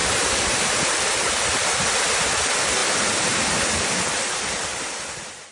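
Waterfall rushing over rocks, a steady roar of white water that fades out quickly near the end.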